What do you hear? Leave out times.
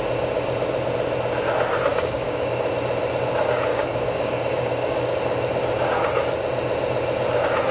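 Benchtop belt sander running steadily with a 150-grit belt.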